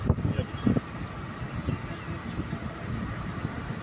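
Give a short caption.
Steady road and engine noise heard inside a car cabin while driving on a highway.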